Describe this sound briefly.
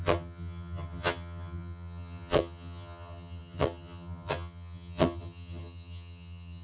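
Rattan sword blows striking a pell made of hanging rubber tires: about nine sharp whacks at irregular spacing. A steady low rumble runs underneath.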